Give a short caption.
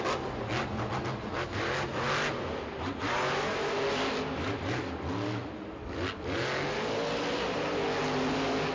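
Monster truck's supercharged big-block V8 revving hard and backing off again and again during a freestyle run, its pitch rising and falling throughout. Frequent sharp bangs are mixed in.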